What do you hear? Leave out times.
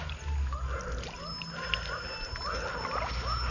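A long-handled dip net is swept through shallow pond water and lifted out, with a few sharp splashes and drips.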